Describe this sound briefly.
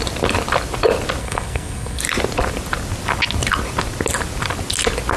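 A person chewing soft, chewy injeolmi rice cakes filled with cream cheese: a steady run of wet mouth clicks and smacks.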